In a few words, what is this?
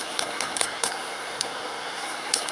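stone scraping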